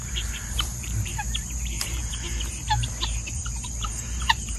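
Steady high-pitched insect chorus, with many short scattered chirps over it, the sharpest about four and a half seconds in.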